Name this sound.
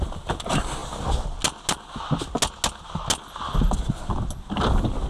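pistol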